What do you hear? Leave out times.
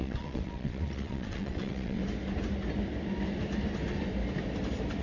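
Train of cabooses and passenger cars rolling past, steel wheels clicking over the rail joints in an irregular clickety-clack over a steady rumble.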